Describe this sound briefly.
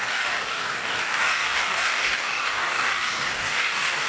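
Battery-powered Trackmaster Percy toy engine running along blue plastic track, a steady motor whir with its wheels rolling over the plastic.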